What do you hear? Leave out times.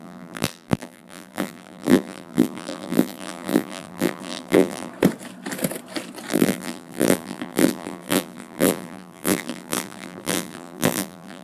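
Packing tape along a cardboard box's seam being slit and torn with a pen tip.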